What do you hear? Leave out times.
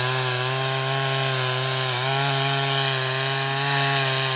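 Stihl two-stroke chainsaw revved up and running at high speed while cutting into a log. Its pitch holds fairly steady, wavering as the chain bites into the wood.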